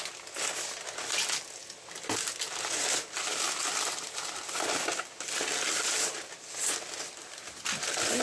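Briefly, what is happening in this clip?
Plastic poly mailer bag crinkling and rustling as it is handled and items are pulled out of it.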